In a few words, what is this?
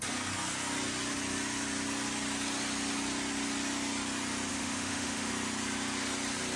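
sprayer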